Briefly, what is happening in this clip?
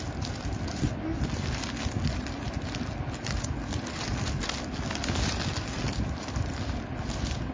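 Clear plastic packing bag crinkling and rustling in bursts of crackles as it is handled and folded around a tray of snack packets.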